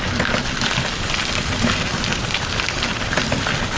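Trike rolling along a rough dirt trail: a steady crackle of tyres on the path with many small clicks and rattles, the sign of a bumpy surface that shakes the ride.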